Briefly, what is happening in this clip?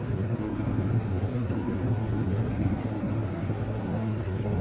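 Steady running noise of the Amtrak Coast Starlight passenger train rolling along the track, with a constant low hum, heard from the rear of the train as it runs through a tunnel.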